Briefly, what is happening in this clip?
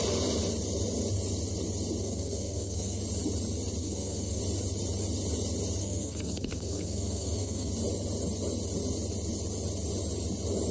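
Gas torch flame hissing steadily as it heats metal in a casting crucible, with a steady low hum underneath.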